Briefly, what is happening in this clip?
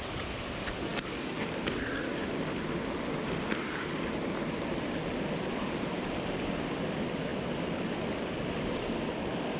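Steady rush of shallow river water running over sandstone ledges and boulders.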